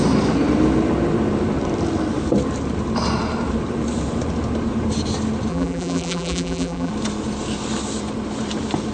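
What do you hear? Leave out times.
Inside a car's cabin: the steady hum of the car running as it creeps forward.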